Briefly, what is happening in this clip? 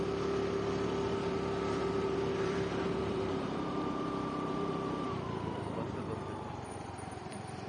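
Vehicle engine running under way on the move.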